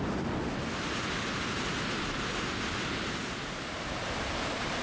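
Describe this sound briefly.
Amtrak passenger train passing a level crossing.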